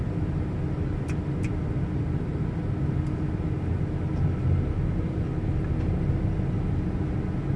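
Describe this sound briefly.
Steady low rumble of a car idling while stopped, heard from inside the car, with a faint steady hum and a few light clicks.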